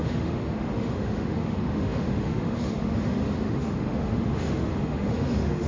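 A train passing through the station platform without stopping: a steady, loud rumble of wheels on rail with scattered sharp clicks.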